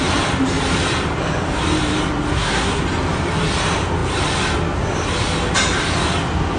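A glute kickback machine worked in repetitions: a rhythmic rubbing and whooshing that swells a little faster than once a second, over a steady background hum.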